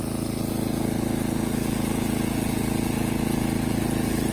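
Gas snow blower engine running steadily at constant speed.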